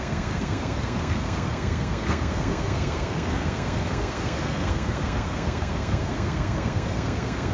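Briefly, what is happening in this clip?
A river in flood after bursting its banks, its fast muddy water rushing as one steady, unbroken torrent.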